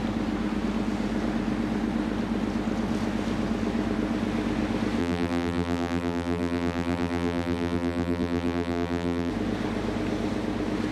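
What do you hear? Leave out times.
Container ship's engines running with a steady low drone, several held tones over a deep hum, as the ship passes.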